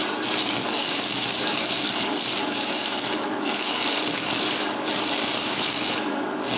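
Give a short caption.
Electric grinder running, its wheel grinding the hardened steel of a railroad-track anvil. The harsh grinding hiss cuts in and out as the wheel is pressed on and lifted off.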